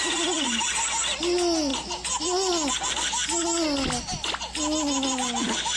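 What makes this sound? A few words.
baby laughter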